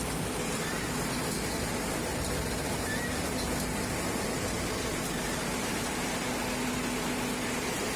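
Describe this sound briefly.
GA841-series automatic cloth folding machine running, its swinging folding arm laying fabric: a steady hiss and hum with a few faint clicks, over the constant din of the mill.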